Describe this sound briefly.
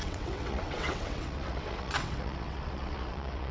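Sharp knocks and cracks of a machete striking and splitting bamboo, a dozen or so at uneven intervals, over a steady low rumble.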